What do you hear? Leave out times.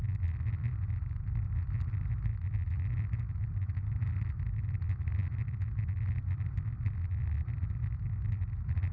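Roller ski wheels rolling over coarse asphalt, heard as a loud, steady low rumble with a faint hiss and scattered small ticks from the grit.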